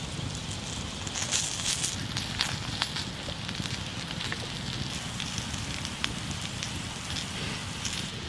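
Wood campfire crackling, with a steady sizzle of cubed potatoes frying in suet in a pan lid over the fire. Sharp crackle pops come throughout.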